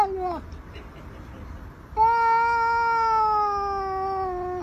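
A black-and-white cat giving long, drawn-out meows: one call tails off about half a second in, then after a short pause a single long call of nearly three seconds that sinks slowly in pitch towards its end.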